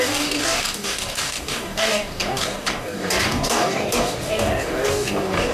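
Murmur of voices from a crowded room, with scattered sharp clicks of camera shutters, the loudest about three and a half seconds in.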